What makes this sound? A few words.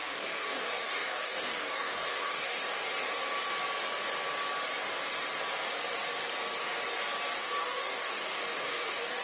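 hair dryer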